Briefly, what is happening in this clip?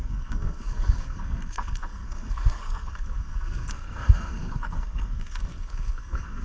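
Wind buffeting the microphone over water washing around a small outrigger boat's hull, with a few light clicks and knocks from handling.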